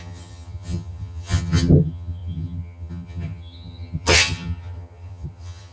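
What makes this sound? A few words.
air rifle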